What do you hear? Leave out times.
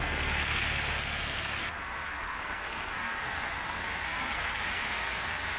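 Wind blowing across the microphone: a steady rushing noise with a low rumble.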